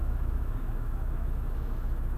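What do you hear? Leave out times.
Irisbus Crossway LE city bus running along: a steady low diesel engine and road rumble.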